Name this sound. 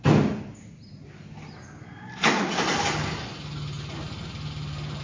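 engine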